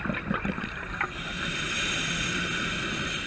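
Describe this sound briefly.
Scuba breathing through a regulator underwater.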